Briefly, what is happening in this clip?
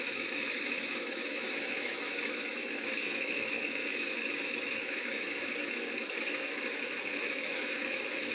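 Hand-held gas torch burning with a steady hissing flame while it heats a copper pipe joint for soldering the fridge condenser to the compressor's discharge pipe.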